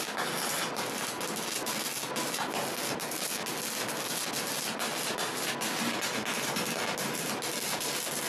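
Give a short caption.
Stick (arc) welder's electrode arcing against steel, crackling and sputtering with many small sharp pops, as a pipe collar is welded onto a steel cylinder.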